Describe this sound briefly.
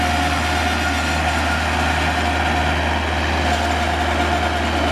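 Iseki compact four-wheel tractor's diesel engine running steadily under load while it pulls a rear rotary tiller through a flooded rice paddy.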